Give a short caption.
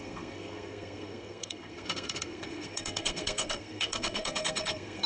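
Runs of rapid light metallic taps, a hammer driving a used HSS lathe tool bit used as a chisel into the bore of a steel barrel tube held in a vise, cutting a rifling groove.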